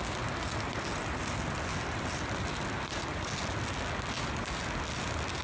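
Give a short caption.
Wood fire burning with a steady hiss and a few sharp crackling pops.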